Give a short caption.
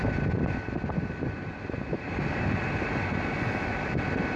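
Passenger train running along the platform.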